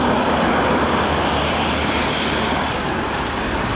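Steady road traffic noise from a wet street: a constant hiss over a low rumble. The high hiss softens about three seconds in.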